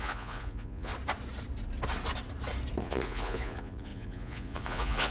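Handling noise from unpacking on a workbench: paper and packaging rustling and knocking, with a few sharp clicks near the end, over a low steady hum.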